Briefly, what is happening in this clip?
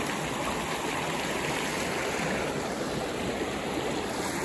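Shallow creek water rushing over a low rock ledge into a riffle: a steady, even rush with no breaks.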